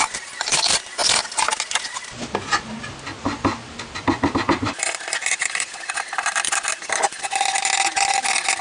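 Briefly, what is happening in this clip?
Pallet-wood boards and blocks knocked and set down on a workbench by hand, a run of irregular sharp knocks with light scraping and clinking between them.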